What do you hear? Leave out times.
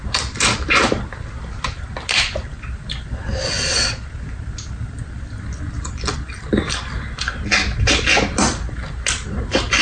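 A person chewing and crunching pieces of Dungeness crab: irregular crisp crunches and clicks, some stronger than others.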